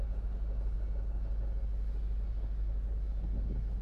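Steady low rumble of outdoor street background noise, with no single sound standing out.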